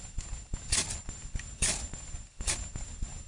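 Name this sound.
ferro rod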